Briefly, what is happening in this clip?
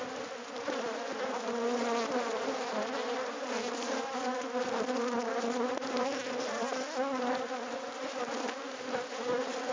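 Dense, steady buzzing hum of a large honeybee colony swarming around an opened hive while it is being worked.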